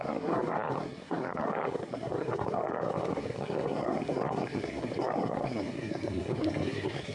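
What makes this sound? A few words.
wind noise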